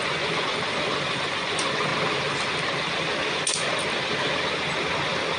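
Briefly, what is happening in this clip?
A strand of stone beads clicking and rattling against a magnet block and the tabletop as it is handled.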